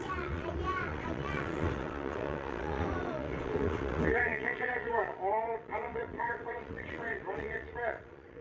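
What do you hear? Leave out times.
Indistinct chatter of passengers inside a stopped subway car, children's voices among them, over the train's background noise.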